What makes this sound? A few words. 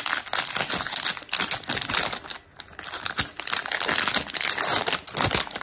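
foil wrapper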